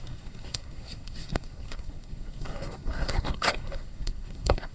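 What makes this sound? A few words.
coffee tray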